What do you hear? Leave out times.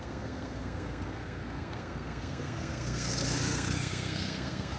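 Steady street traffic with several vehicles passing.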